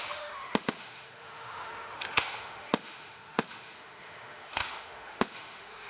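Aerial fireworks shells bursting, about ten sharp bangs at irregular intervals, with spectators' voices between them and a high, slowly falling whistle near the end.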